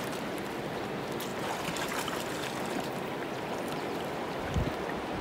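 River water flowing and lapping over the rocks of a shallow bank, a steady rushing wash with faint small splashes, and a brief low bump near the end.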